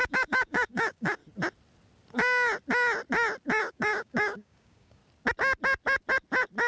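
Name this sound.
duck call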